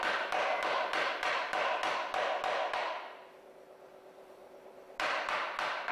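A chocolate mould full of melted tempered chocolate knocked repeatedly against the work bench, about three sharp taps a second, to bring trapped air bubbles out of the chocolate. The tapping stops for about two seconds, then another quick run of taps near the end.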